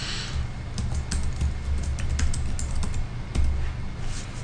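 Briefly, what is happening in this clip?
Computer keyboard being typed on, irregular key clicks as a password is entered, over a low hum.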